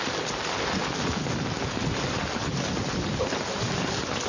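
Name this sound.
noise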